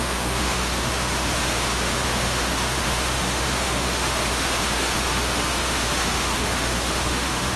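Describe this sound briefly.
Pneumatic needle scaler (chipping gun) running continuously, its needles hammering rust and scale off steel.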